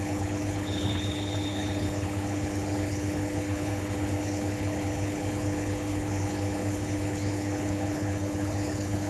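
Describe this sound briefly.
Steady low electrical hum from high-voltage substation equipment, with insects chirping in a fast repeating pattern over it.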